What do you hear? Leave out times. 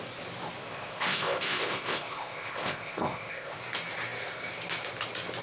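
Hand-mixing cake batter in a bowl.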